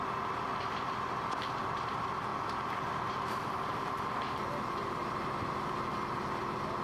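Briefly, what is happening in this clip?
A fire engine's engine running steadily, with scattered sharp crackles and pops from the burning static caravan.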